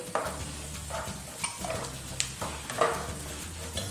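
A plastic spoon stirring and scraping diced cheese and onion around a nonstick frying pan, a short scrape every half second to a second, over a steady low hum.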